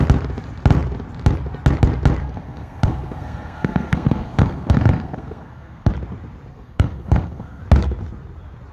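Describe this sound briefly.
Aerial firework shells going off.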